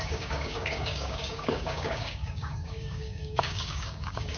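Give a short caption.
A wooden spoon lightly knocking and scraping against a plastic container and a glass jar while powdered mushroom stock is spooned in. There are a few short taps.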